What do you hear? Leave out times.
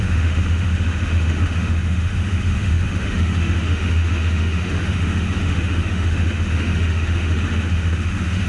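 Helicopter in flight heard from on board: a loud, steady drone of rotor and engine with a strong low hum and a higher whine above it, unchanging throughout.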